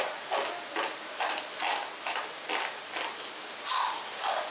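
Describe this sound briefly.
Raw, uncooked Maggi instant noodles being chewed.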